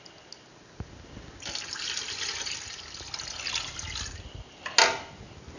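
Fish stock poured from a glass measuring cup into a pot of tomato stew base and scraped out with a wooden spoon, the liquid pouring and sloshing for a few seconds, followed by a single sharp knock.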